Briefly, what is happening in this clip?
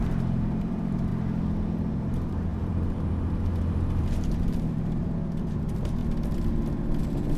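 Dennis Trident double-decker bus engine running hard under load, heard from inside the bus as a loud, steady drone.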